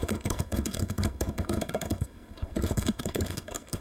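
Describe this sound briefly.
Typing quickly on a computer keyboard: a dense run of key clicks.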